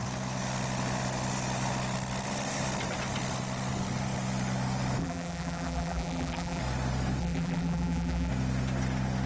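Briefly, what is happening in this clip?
Case CX36 mini excavator's diesel engine running at a steady speed.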